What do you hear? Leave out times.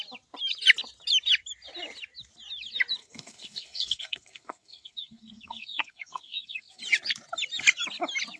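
Domestic hens clucking and chicks peeping as they peck around, in many short high calls.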